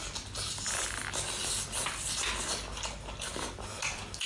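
Cooked lobster shell being pulled and broken apart by hand: faint crackling with a few sharp clicks and snaps, the clearest a little after two seconds and twice about four seconds in.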